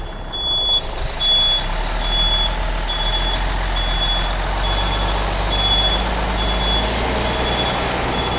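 Dump truck's backup alarm beeping at an even pace, about three beeps every two seconds, over its diesel engine running. The beeps fade toward the end.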